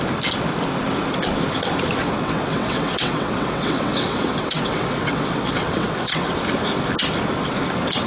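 Mouth sounds of someone chewing a pan-fried seafood patty (haemul donggeurangttaeng): short, sharp wet clicks and smacks every second or so over a faint steady hiss.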